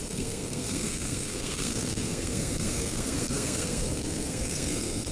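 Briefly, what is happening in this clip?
Steaks sizzling on a wire grill rack over an open wood fire, a steady hiss with occasional sharp pops, over a low steady rumble.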